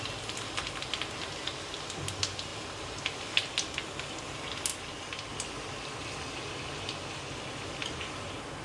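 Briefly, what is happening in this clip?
Puris deep-frying in hot oil.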